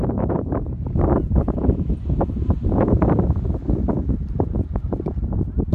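Wind buffeting the microphone in loud, uneven gusts, a heavy low rumble.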